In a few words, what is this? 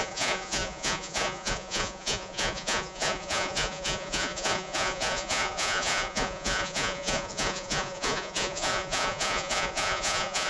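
power hammer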